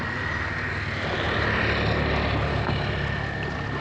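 A low engine hum that grows louder about halfway through and then eases off, over outdoor background noise.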